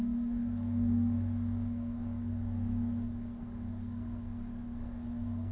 Bruxelles, Belgique - Brussels big bell
The Brussels big bell, called Salvator.
This is a 1638 bell made by the bellfounder Peeter Vanden Gheyn.
The ringing system is very old. Renovating it would be a must.
We ringed Salvator manually the 11/11/11 at 11h11.
Thanks to Thibaut Boudart welcoming us !
Bruxelles, Belgium, 11 November 2011, ~11:00